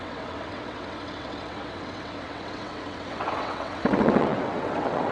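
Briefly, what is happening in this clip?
Heavy weapons fire from shelling by tank cannons and anti-aircraft guns.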